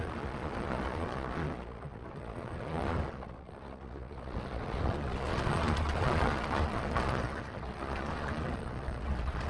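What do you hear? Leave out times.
Heavy thunderstorm rain pouring down.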